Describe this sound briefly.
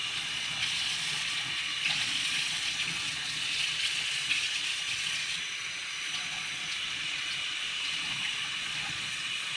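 Kitchen tap running steadily into a stainless steel sink, the stream splashing over a wet Silkie chicken as it is rinsed.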